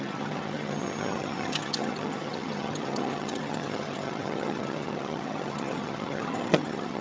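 Steady city street traffic noise, with a few light clicks about one and a half seconds in and a single sharp knock about six and a half seconds in.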